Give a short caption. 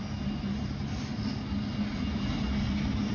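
Steady jet aircraft engine noise.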